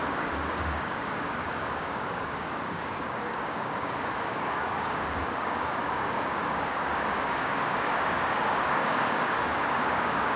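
Steady city street ambience: a constant wash of distant traffic noise with no distinct events.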